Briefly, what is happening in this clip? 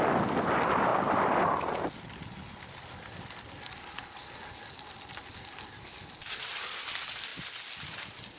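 Bicycle tyres rolling over a trail covered in dry fallen leaves, a crackling rustle.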